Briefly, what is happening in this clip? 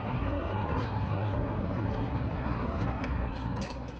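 Outdoor ambience on an elevated boardwalk: footsteps on the deck boards over a steady background hiss, with short bird chirps throughout.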